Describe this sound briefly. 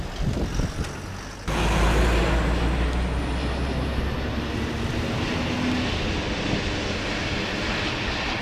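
Jet noise of an Airbus A380-841's four Rolls-Royce Trent 900 turbofans as the airliner passes low overhead.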